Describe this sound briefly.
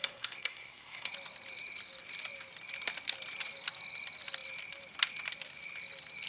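Wood fire crackling with frequent sharp pops, over a night-time chorus of animal calls.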